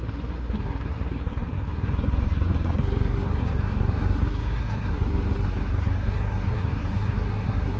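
Massey Ferguson 2625 tractor's diesel engine running close by as the tractor pulls forward, a steady low drone that gets a little louder about two and a half seconds in.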